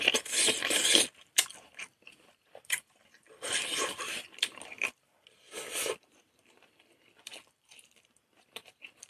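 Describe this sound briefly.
Close-up chewing of a mouthful of cooked pork intestine.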